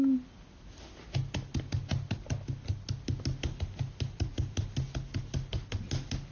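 A woman's drawn-out, falling 'ooh', then, from about a second in, steady hand clapping at about five claps a second.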